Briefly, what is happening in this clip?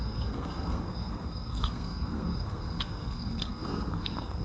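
Siamese kitten eating wet canned cat food from a ceramic dish: faint chewing with scattered small clicks.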